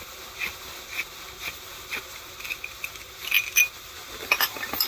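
Light metal clicks of a Metco supercharger pulley tool's block and bolts being fitted onto the pulley by hand. A faint tick comes about every half second, then a few sharper clicks near the end.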